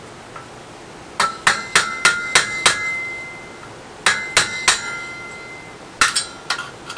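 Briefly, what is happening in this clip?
Hammer driving a screwdriver against the metal top cap of a microwave oven magnetron clamped in a vise, knocking the cap loose. Sharp metallic strikes come singly and in quick runs of several blows, some with a short ringing after them.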